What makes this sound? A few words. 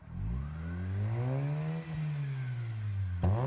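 car exhaust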